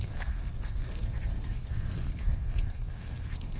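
Footsteps on a concrete sidewalk during a dog walk: many small irregular clicks and scuffs over a low steady rumble.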